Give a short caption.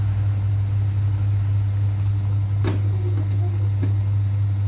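Loud steady low electrical hum.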